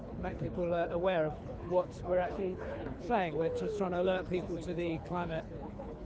Regent St, Marylebone, London, UK - Extinction Rebellion: Protesters asked Why are you taking part?
Extinction rebels answering the question as to why they were here.
16 April 2019, ~19:00